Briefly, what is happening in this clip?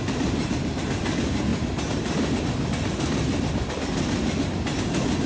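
Freight train of covered hopper cars rolling steadily past: a constant rumble of steel wheels on rail, with clicking as the wheels cross rail joints.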